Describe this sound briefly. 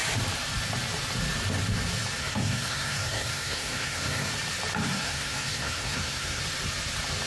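Rice frying in hot lard in a pot, sizzling as it is stirred with a wooden spoon.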